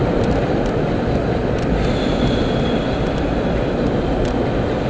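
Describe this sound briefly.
Steady road and engine noise heard inside a moving car's cabin.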